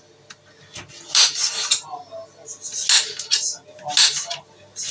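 Kitchen knife slicing a cucumber on a cutting board: about five separate cuts, roughly one a second, each a crisp chop with a click as the blade meets the board.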